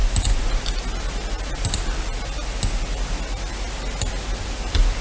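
A handful of faint, spaced clicks of a computer mouse.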